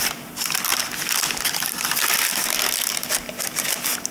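Baking paper crinkling and rustling in irregular bursts as hands press pie dough down into a deep tart tin.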